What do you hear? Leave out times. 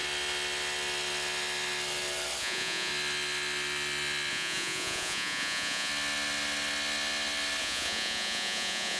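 Tormach PCNC 1100 mill's end mill cutting 6061 aluminum.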